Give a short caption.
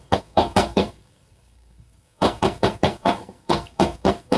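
Toy ponies knocked together in a run of hard clicks made to sound like clapping.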